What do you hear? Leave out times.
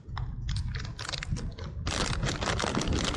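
Hands handling fishing tackle and a plastic soft-bait package close to the microphone: irregular clicks, taps and crinkling.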